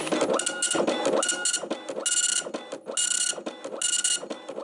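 Dot-matrix printer printing: the print head buzzes across the page in short passes a little under once a second, with clattering from the carriage and paper feed between passes.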